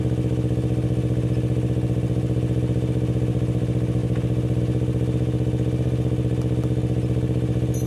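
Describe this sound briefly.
Kawasaki Ninja 250 FI parallel-twin engine idling steadily at a cold fast idle of about 1,800 rpm, running again after a no-start caused by long disuse.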